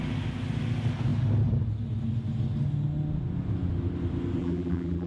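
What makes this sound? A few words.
car engines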